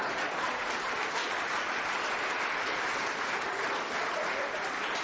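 Live audience applauding steadily in response to a comedian's punchline.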